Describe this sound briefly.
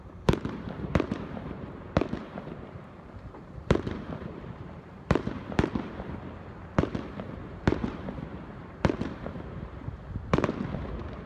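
Aerial fireworks shells bursting overhead.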